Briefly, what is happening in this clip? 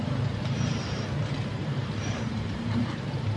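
A person blowing on a hot, cheese-covered sausage to cool it, over a steady low background hum.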